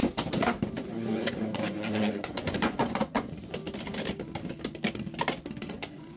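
Dran Buster and Rhino Horn Beyblade X tops launched into a clear plastic stadium with a loud rip, then spinning and clashing: repeated sharp clacks and clicks as the tops hit each other and the stadium wall.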